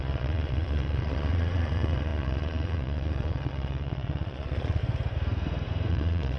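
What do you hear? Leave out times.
Motorcycle engine running as the bike is ridden at low speed, with a steady low engine note.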